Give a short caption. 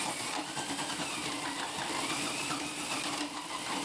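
A 3/8-inch electric drill running steadily under load, driving a small jaw crusher as rock is fed in and cracked between its steel jaws, with a wavering whine and scattered sharp clicks.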